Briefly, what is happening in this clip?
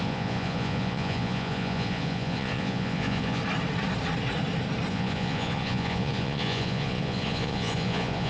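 Freight train of covered hopper cars rolling past a grade crossing: a steady rumble of the cars with scattered clicks of wheels over the rail joints.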